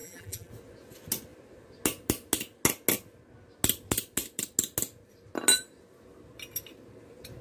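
Hammer striking a small metal piece on the anvil face of a bench vise: sharp metallic clinks in two quick runs of about four or five blows a second, with a single blow after them.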